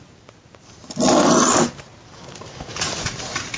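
Handling noise: a short, loud scraping rub about half a second in, then a fainter, longer one around two and a half seconds in.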